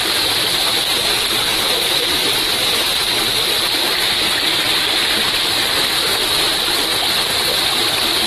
茅埔坑溪生態公園, Puli Township - The sound of water streams
The sound of water streams